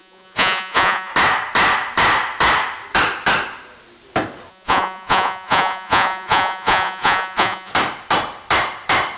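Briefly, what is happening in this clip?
Claw hammer driving nails overhead into a timber archway frame.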